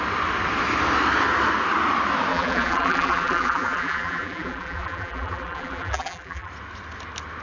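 A road vehicle passing by, its noise swelling and then fading away over a steady low rumble, with a few sharp clicks near the end.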